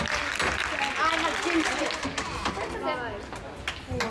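Scattered, fairly faint voices inside an indoor soccer arena, with one sharp knock about half a second in and a few lighter knocks after it.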